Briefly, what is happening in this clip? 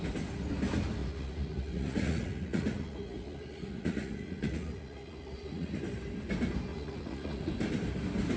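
Freight train of flatcars loaded with military vehicles rolling past: a steady rumble of steel wheels on the rails, with repeated clacks as the wheels cross the rail joints.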